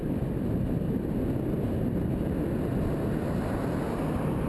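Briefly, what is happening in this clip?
Steady, loud wind rush and road rumble on a helmet-mounted GoPro Hero 2 as the road bike rides along at speed.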